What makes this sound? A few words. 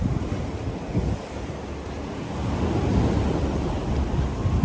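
wind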